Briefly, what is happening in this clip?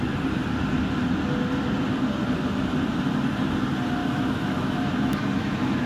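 Steady low hum inside a JR Central 313-series electric train standing at a station, from its onboard equipment running while stopped.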